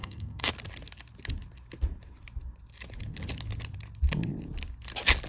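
Foil wrapper of a Donruss Optic basketball card pack crinkling and tearing as it is pulled open, in irregular short crackles.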